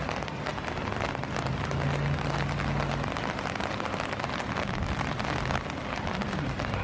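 Rain falling on an open umbrella overhead: a dense, steady patter of drops striking the fabric, with many sharp individual ticks.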